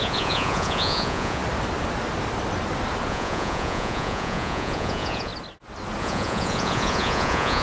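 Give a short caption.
Steady distant traffic-like rumble and outdoor noise, with a few short bird chirps.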